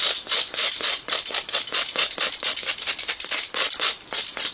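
A knife blade scraping the charred crust off stick bread (Stockbrot) on its stick, in quick repeated strokes of about five a second, to take off a burnt black spot.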